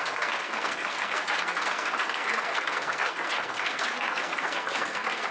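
A room full of people applauding, many hands clapping at once at a steady level.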